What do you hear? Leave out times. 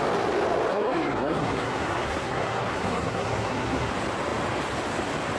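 F/A-18 fighter jet engines running loud on an aircraft carrier deck.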